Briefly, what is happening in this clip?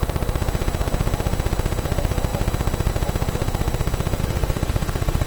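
Steady low hum and hiss of background noise: room tone.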